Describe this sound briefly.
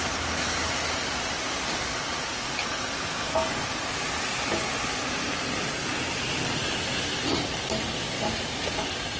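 Pork loin chops frying with onions and green peppers in a pan, a steady sizzle that slowly dies down.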